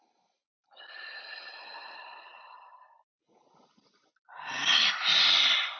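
A person's deliberate yogic breathing, close to the microphone: a long inhale, then a loud exhale about four seconds in.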